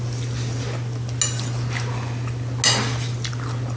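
Metal spoon and fork clinking against a ceramic plate twice, a lighter tap about one and a half seconds in and a louder clink with a short ring near three seconds, over a steady low hum.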